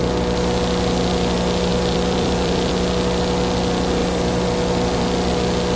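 Steady electrical hum over a constant hiss, with no other sound, typical of the soundtrack of a transferred silent home movie.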